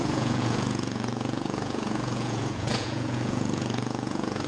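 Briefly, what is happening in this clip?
Motorcycle engine running steadily at a held speed as it circles the vertical wooden wall of a wall-of-death drum.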